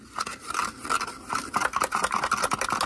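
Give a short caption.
Plastic condensate trap of a Worcester Greenstar combi boiler being twisted apart by hand.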